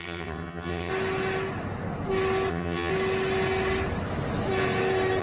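Semi truck's air horn sounding about five blasts on one steady note, the last and longest dropping in pitch as the truck passes.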